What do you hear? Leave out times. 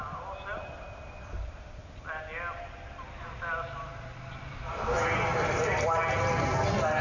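Galloping horse's hoofbeats on turf, faint under background voices.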